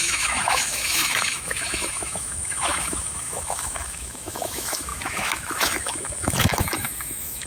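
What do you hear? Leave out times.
Handling noise of a Shimano Curado baitcasting reel and rod.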